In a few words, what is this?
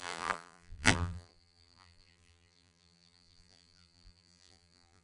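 knock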